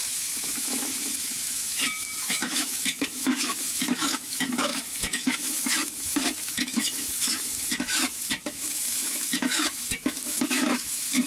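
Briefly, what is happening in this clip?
Green peas frying in oil in a large aluminium pot: a steady high sizzle, with a metal spatula scraping and knocking against the pot as it stirs.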